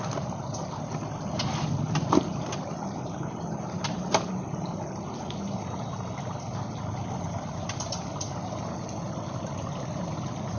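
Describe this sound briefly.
Garden fountain water trickling and splashing steadily.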